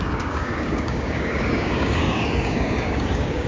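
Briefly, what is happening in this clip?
Road traffic on a multi-lane highway: cars passing on the tarmac.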